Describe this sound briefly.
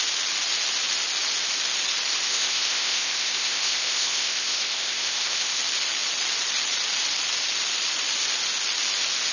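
Steady static hiss with no other sound in it: the recording's own noise, with no clicks or knocks from the jack.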